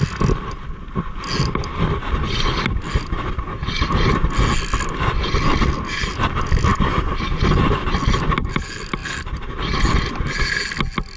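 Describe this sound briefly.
Spinning fishing reel and rod being worked by hand: scraping handling noise with many sharp, irregular clicks over a steady hiss.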